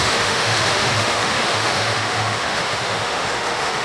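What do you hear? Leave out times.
Model trains, including Class 43 HST models, running on the layout's track: a steady whirring hiss of motors and wheels with a low hum, swelling as a train passes close.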